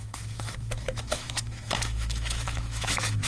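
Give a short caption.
Handling of a cardboard phone box and its plastic packaging: scattered rustles and small clicks.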